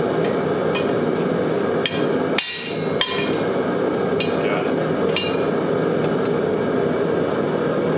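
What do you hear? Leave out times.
Blacksmith's hand hammer striking a hot 1 1/2" square steel bar on an anvil: a handful of irregular blows with a metallic ring.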